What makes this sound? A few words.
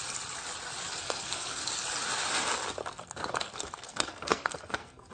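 pouring pellets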